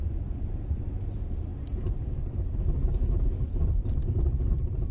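Steady low rumble of a car driving, its road and engine noise heard from inside the cabin.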